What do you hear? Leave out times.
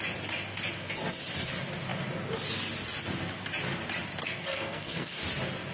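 A two-nozzle spout pouch filling and sealing machine running.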